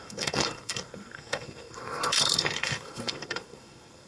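Small plastic and metal parts of a car lighter plug clicking and rattling as they are handled and fitted together. A sharper metallic clatter comes about two seconds in, as a small spring in the plug springs loose.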